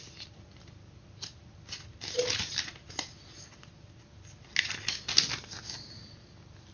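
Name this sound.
paper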